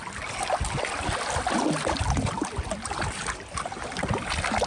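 Shallow lake water lapping and splashing against a limestone ledge, with small irregular splashes from feet dangling in the water.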